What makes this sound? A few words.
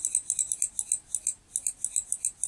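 computer mouse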